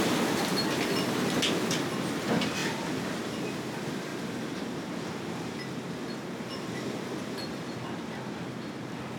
Soundscapes > Urban
Moderate wind with strong gusts ambience recording of a suburban backyard at mid afternoon. Sounds ow srubs on metal and wooden fences, creaking branches, dogs barking birds singing leaves rustling and wind chimes chiming.